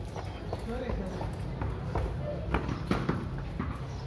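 Voices talking in the background, with a few sharp knocks on a hard floor about three quarters of the way through.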